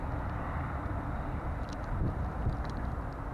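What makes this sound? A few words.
wind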